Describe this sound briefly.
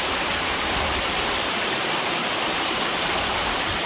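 Shallow mountain stream running over rocks and pebbles: a steady, even sound of flowing water.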